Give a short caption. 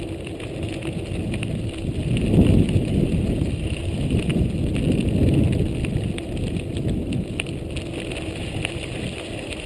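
Mountain bike rolling on a gravel track: tyres on loose stones, with a few clicks and rattles from the bike.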